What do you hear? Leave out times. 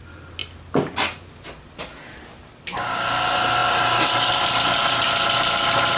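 A few light clicks.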